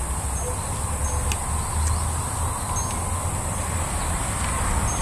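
A steady high-pitched insect drone, with a few faint short clicks as a small carving knife cuts into a white oak branch.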